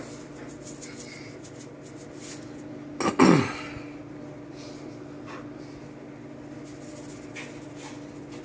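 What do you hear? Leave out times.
Seasoning shakers giving faint scattered taps and rattles while they are shaken over food in a pot, over a steady low hum.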